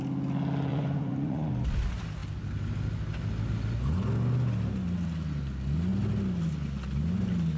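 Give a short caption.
Land Rover Discovery 2's V8 engine revving in repeated short bursts under load.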